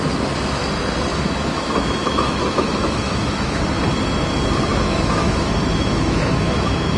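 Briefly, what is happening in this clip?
Diesel engines of heavy earthmoving machinery, a bulldozer and dump trucks, running steadily.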